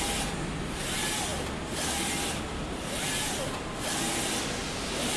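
UV flatbed printer's carriage with dual Epson DX5 printheads shuttling back and forth across the bed. Its drive motor whines up and down in pitch with each pass, over a hiss that swells and fades about once a second.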